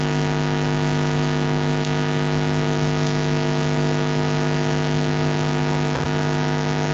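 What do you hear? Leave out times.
Steady electrical mains hum: a constant buzzy drone made of a low tone with a stack of evenly spaced overtones above it, unchanging throughout.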